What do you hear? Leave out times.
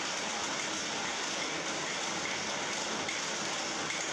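Heavy rain falling on an iron roof: a loud, even hiss that does not let up.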